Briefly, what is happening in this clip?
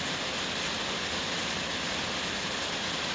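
Heavy rain falling steadily: an even, dense hiss of countless drops.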